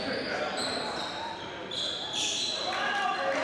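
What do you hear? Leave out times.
Live basketball game sound in a large echoing gym. Sneakers squeak on the hardwood and a basketball bounces, under shouting from players and the crowd.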